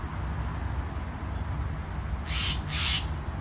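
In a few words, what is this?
jay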